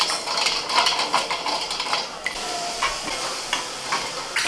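Water splashing in a steel bowl as boiled eggs are lifted out by hand, with irregular knocks and clinks of eggs and fingers against the steel bowl and plate.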